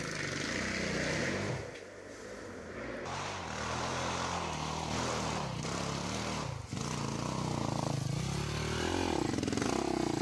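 Enduro dirt bike engine revving up and down as the bike climbs a dirt trail, with the throttle easing off about one and a half seconds in, then revs rising and the engine growing louder as the bike comes up close near the end.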